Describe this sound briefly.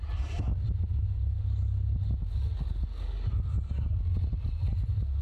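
A steady, loud low rumble with faint clatter over it.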